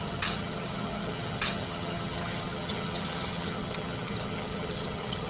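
Fingertips rubbing wet, foaming facial cleanser over the skin: faint squishing with a few soft clicks, over a steady low hum.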